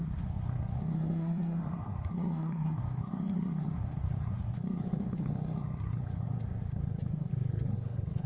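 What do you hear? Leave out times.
2007 Kymco 250cc scooter's single-cylinder four-stroke engine running under way.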